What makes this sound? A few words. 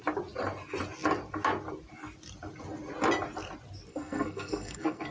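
squeaky toy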